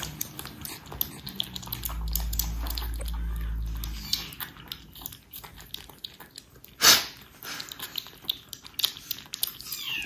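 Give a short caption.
Kittens lapping milk from ceramic bowls: a quick, irregular patter of small wet licking clicks.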